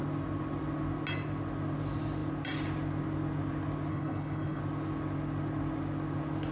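Steel spoon stirring noodles in a metal frying pan, clinking against the pan a few times, loudest about two and a half seconds in, over a steady low hum.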